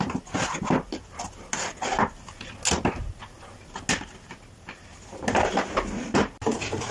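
Wooden knocks and clicks as the legs and panels of a folding wooden xiangqi table are handled and unfolded, a string of separate sharp taps with a denser cluster a little past the middle.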